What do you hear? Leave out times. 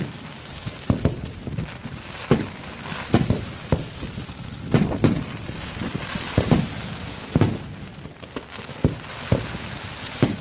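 Aerial fireworks display.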